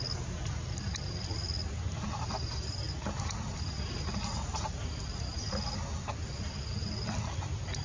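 An insect chirping faintly in the forest: short, even, high-pitched calls of about half a second each, repeating roughly once a second, with a few faint clicks between them.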